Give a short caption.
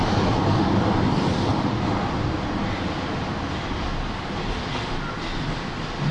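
Moscow metro train in motion, heard from inside the passenger car: a steady rumble of wheels on rail and running gear.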